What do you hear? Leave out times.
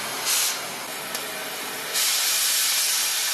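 Oxy-fuel cutting torch.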